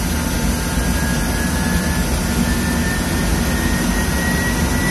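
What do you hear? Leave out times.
B&C industrial washer-extractor, 300 lb capacity, in its final high-speed spin.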